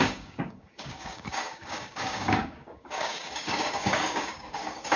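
Metal cutlery clattering and clinking in a kitchen drawer while someone rummages for a spoon, with a sharp knock just after the start.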